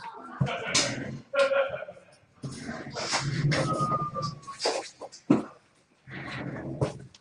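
Handling noises of cardboard card packs and a shipping box being gathered on a counter: scattered knocks and rustles, with a brief squeak in the middle.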